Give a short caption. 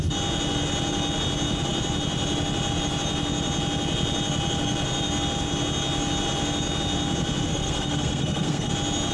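A Boeing CH-47F Chinook tandem-rotor helicopter in flight, with its twin Lycoming T55 turboshaft engines running: a steady, loud rotor and turbine noise with a pulsing tone through most of it. The character of the sound changes abruptly several times.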